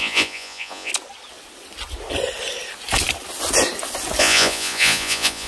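Footsteps and scuffs of someone scrambling over rock and loose stony ground, with irregular knocks and scrapes; the loudest is a sharp knock about two and a half seconds in.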